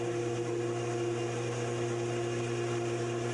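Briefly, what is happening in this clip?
Electric coffee mill's motor running with a steady hum while it grinds roasted coffee beans fed from its hopper.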